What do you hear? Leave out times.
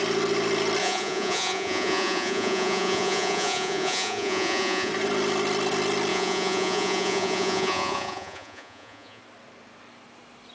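Turbocharged Mitsubishi 4G63 four-cylinder of an Eclipse GST with a Forced Performance T28 turbo and no downpipe, the exhaust dumping straight out of the turbo.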